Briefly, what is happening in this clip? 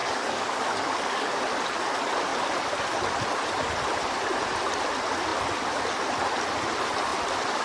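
Small forest brook running, a steady, even rush of water with no breaks.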